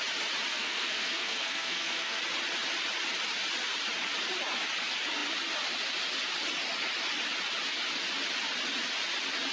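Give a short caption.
Steady, loud hiss and hum of a plastic twine and raffia production line running, with the extruder, stretching rollers and winding machines going together and no single beat standing out.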